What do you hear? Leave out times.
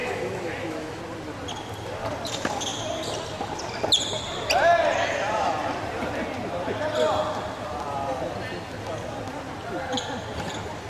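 Indistinct voices echoing in a large sports hall, with a few sharp knocks as a ball is struck by rackets and bounces on the wooden floor during a rally.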